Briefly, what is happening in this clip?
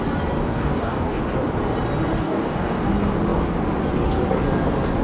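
Steady background noise inside a large shopping mall: a constant low rumble and hum with no distinct events.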